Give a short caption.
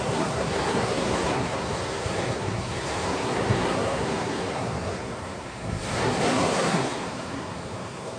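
Small surf breaking and washing up a sandy beach, a continuous rush of water that swells and fades as each wave breaks, with a few louder breakers.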